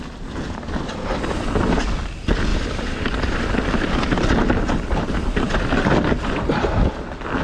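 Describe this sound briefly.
Mountain bike riding fast down a dirt woodland trail: tyres rumbling over the ground and the bike rattling and knocking over bumps, with wind buffeting the camera microphone.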